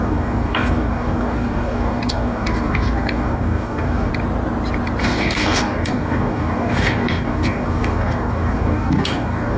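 Scattered light clicks and taps of a Sony ICF-C212 clock radio's circuit board and plastic dial wheel being handled and fitted back into its plastic case, over a steady low hum.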